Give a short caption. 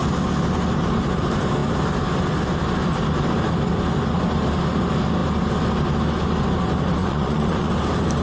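Interior running noise of a Taiwan Railways EMU700 electric multiple unit at speed: a steady, low rumble of wheels on rail and running gear.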